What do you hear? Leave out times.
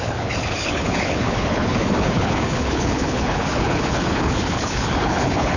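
BNSF diesel freight locomotive passing close by, its engine rumbling steadily.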